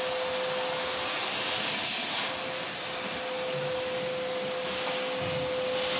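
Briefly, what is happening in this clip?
Vacuum cleaner running with a steady motor hum, its hose nozzle worked along window grilles and frames.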